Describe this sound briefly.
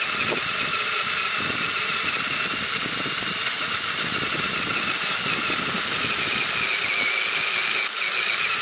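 Electric motor and gear train of an HPI radio-controlled rock crawler whining, the pitch drifting up and down as its speed changes.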